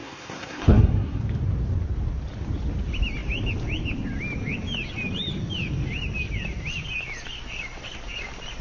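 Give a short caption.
Nature ambience of rain, birds and insects.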